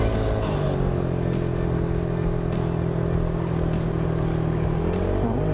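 Motorcycle engine running at a steady riding speed, its note dipping slightly about half a second in and rising again near the end.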